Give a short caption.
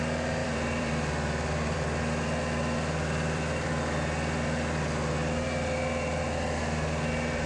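Compact tractor's diesel engine running steadily, heard close up from the driver's seat as the tractor drives along.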